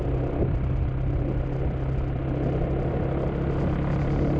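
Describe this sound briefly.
Scooter engine running at cruising speed with wind rushing over the microphone.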